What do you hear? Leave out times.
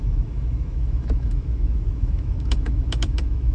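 Steady low hum inside a car cabin.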